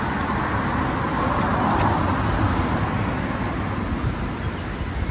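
Steady outdoor rumble and hiss, heaviest at the low end and easing slightly toward the end.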